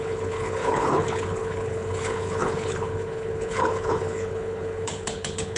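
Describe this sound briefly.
Metal spoon stirring yogurt into mutton curry in an aluminium pressure cooker, clinking and scraping against the pot's sides.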